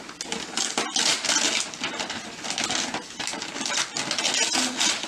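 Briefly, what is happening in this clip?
Gift wrapping paper rustling and tearing in irregular crackling bursts.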